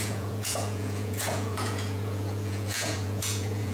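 Nessmuk knife slicing shavings off a willow spoon blank: six quick, sharp cuts at an uneven pace over a steady low hum.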